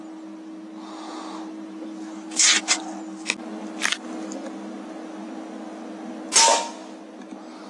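AGT Uragan 2 FAC PCP air rifle: a few sharp clicks and knocks from about two and a half to four seconds in, then its shot near the end, a single short crack that is the loudest sound. A steady faint hum runs underneath.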